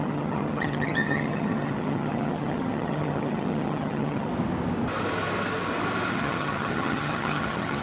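Outdoor town ambience: a steady low rumble with a brief high chirp about half a second in. About four and a half seconds in it changes abruptly to a steadier hum with a few held tones.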